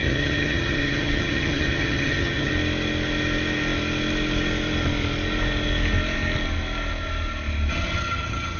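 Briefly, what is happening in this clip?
Snowmobile engine running at a steady speed while the sled travels along a snow trail.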